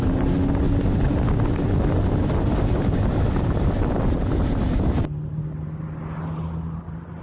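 Heavy wind rushing over the microphone of a camera on a moving bicycle. About four and a half seconds in it cuts to lighter wind noise with the steady low hum of a motorcycle engine running close behind.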